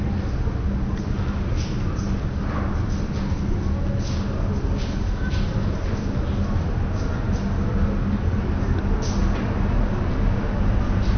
gospejna ulica, maribor - raindrops deep inside
Maribor, Slovenia, 20 August 2014